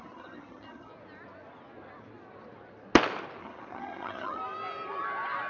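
A starter's pistol fires once, a sharp crack a little past halfway through, starting the race. Spectators break into cheering and yelling right after it, growing louder.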